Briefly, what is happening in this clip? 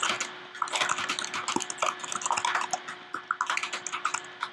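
Typing on a computer keyboard: a run of irregular key clicks as a sentence is typed out, with short pauses between bursts.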